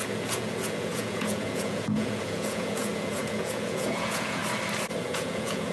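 Eggplants being peeled in stripes: a blade scraping off strips of skin in a run of faint, quick strokes, with one soft thump on the wooden cutting board about two seconds in.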